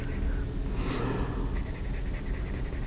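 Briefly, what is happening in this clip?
Albrecht Dürer watercolour pencil shading on colouring-book paper: a run of quick back-and-forth scratching strokes.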